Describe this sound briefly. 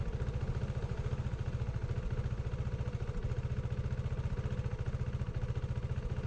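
Motorcycle engine idling steadily.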